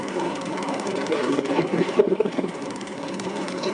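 Film projector running: a steady mechanical whirr with rapid fine clatter and a constant hum. About halfway through, a louder, irregular jumble of sound rises over it for a second or so.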